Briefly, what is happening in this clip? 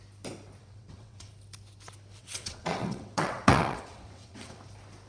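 Cricket ball bowled on a concrete garage floor: a quick run of sharp knocks as it bounces and meets the bat.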